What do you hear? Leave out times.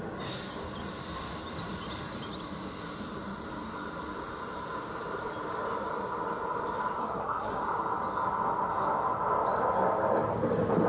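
Irish Rail 8100 class DART electric multiple unit, two units coupled, approaching and running past close by: the running noise grows louder as it nears.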